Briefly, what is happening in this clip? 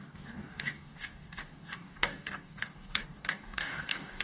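Irregular light clicks and metallic clinks of hand tools and small metal parts, a few of them ringing briefly, as work goes on at the backhoe's engine.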